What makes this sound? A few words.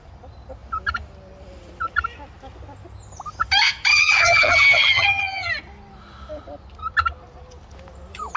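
chicken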